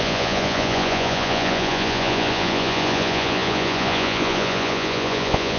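Stream water rushing and splashing down rock chutes in a small waterfall: a steady rushing noise, with a brief click just after the start and another about five and a half seconds in.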